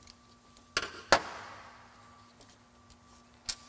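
Hand tools and small metal carburetor parts being set down and handled on a metal workbench. A few sharp clicks and knocks, the loudest a double clatter about a second in that rings out briefly, and another click near the end.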